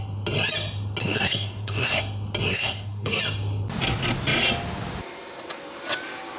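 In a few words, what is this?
file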